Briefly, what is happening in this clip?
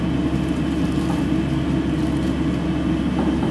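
A steady low hum runs throughout.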